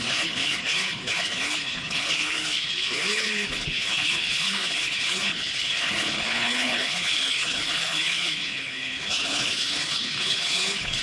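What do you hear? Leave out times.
Motocross bike engine ridden hard, its pitch rising and falling with throttle and gear changes, heard from a camera on the bike with wind rushing over the microphone.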